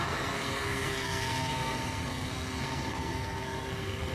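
Electric RC model of a Boeing P-26 Peashooter flying overhead: its motor and propeller give a thin, steady whine, whose higher tones slide in pitch about a second in as the plane passes. The sound slowly fades.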